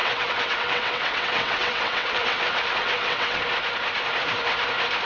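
Textile mill power looms running together, a loud, fast, continuous mechanical clatter with a steady hum underneath.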